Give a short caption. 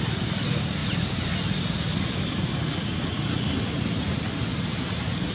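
Steady outdoor background noise: a low rumble with a fainter hiss above it and no distinct calls or knocks.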